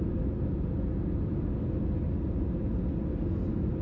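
Steady cabin noise of an easyJet Airbus airliner in flight on its descent, heard from a window seat near the wing: a deep, even rumble of the jet engines and rushing air, with a faint steady hum.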